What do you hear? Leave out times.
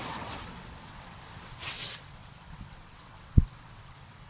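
Sand trickling from a bag onto a driveway's ice, with a few scuffing footsteps on the pavement.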